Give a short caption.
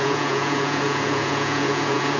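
Electric countertop blender running steadily as it blends boiled pumpkin.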